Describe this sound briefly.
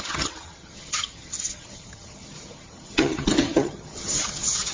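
Steamed fine vermicelli being scraped off a plastic Thermomix steaming tray with a spatula and worked by hand in a plastic bowl: rustling, crackling strands with scattered light clicks and knocks of plastic against plastic.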